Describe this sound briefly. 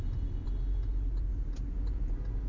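Car being driven: a steady low rumble of engine and tyres on the road.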